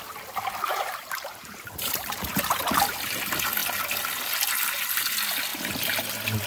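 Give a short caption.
Water poured from a collapsible bucket into a small glass aquarium, splashing onto a gloved hand and the rocks inside.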